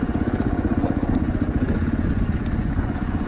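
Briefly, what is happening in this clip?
Off-road vehicle engine running steadily and continuously as it drives a rough trail.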